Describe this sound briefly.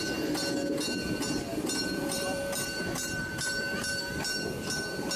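Class 52 steam locomotive rolling slowly past at close range.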